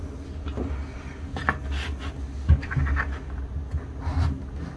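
Kitchen knife slicing lengthwise through a peeled zucchini, a quiet scratchy rasp with a few light knocks of the blade against a plastic cutting board.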